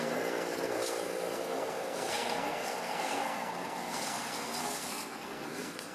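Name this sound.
engine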